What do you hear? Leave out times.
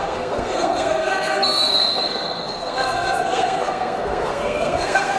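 Raised voices shouting across a large hall, with a few dull thuds of bodies on the wrestling mat.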